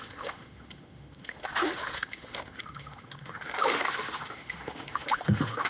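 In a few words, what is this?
water lapping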